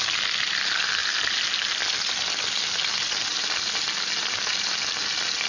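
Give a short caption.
A few sharp taps of a chef's knife chopping garlic on a wooden board.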